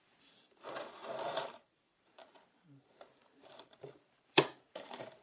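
Hands handling a 3D-printed plastic RC skid steer model: about a second of rubbing and scraping half a second in, then a single sharp plastic click near the end as the rear door is shut, followed by a little more fumbling.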